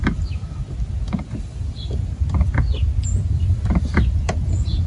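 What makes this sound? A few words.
hand pump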